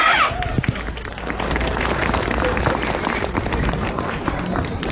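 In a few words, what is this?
group shout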